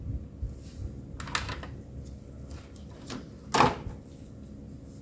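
Workshop handling noises: a short crackle about a second in, then a single sharper knock about three and a half seconds in, as parts and tools are handled.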